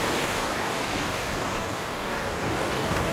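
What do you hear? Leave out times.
Small sea waves breaking and washing up over a sandy beach.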